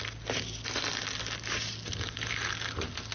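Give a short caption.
Glossy slime mixed with sprinkles and beads being squished, stretched and folded by hand: a continuous run of irregular sticky crackles, pops and soft crunches.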